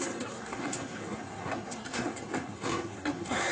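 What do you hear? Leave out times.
Electric rebar bending machine running with a steady hum while its turntable bends ribbed steel bars into stirrups, with many sharp metallic clanks of the bars knocking against the steel table and bending pins.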